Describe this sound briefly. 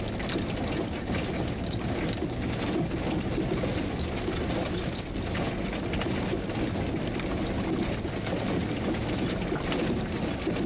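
Steady engine and cabin noise inside a lifted Jeep Wrangler YJ crawling over a rocky lane. Tyres crunch over loose stones, with constant small rattles and knocks throughout.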